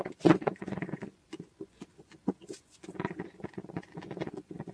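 Wooden stick stirring epoxy resin in a small glass cup, scraping and clicking against the glass in irregular runs with short pauses, with one sharper click about half a second in.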